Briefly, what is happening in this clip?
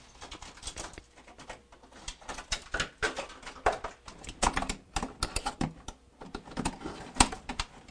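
A screwdriver chipping and scraping ice off a frosted refrigerator evaporator coil: a quick, irregular run of clicks and scrapes.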